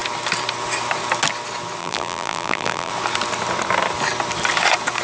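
Irregular light clicks and metallic taps of hand tools being worked on the engine.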